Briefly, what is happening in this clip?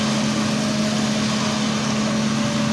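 Concrete mixer truck's diesel engine running steadily as its drum turns and discharges wet concrete down the chute.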